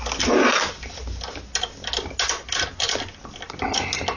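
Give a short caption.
Irregular metallic clicking of a socket ratchet and bolts as the caliper mounting bolts of a Brembo front brake caliper are run in.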